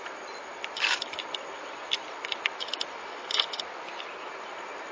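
A handful of short, sharp clicks at uneven intervals between about a half and three and a half seconds in, the first the longest and loudest, over a steady hiss with a thin high-pitched whine.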